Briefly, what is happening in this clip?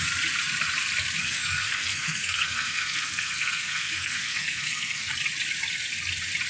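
Chicken pieces pan-frying in a nonstick frying pan: a steady sizzling hiss with irregular crackle.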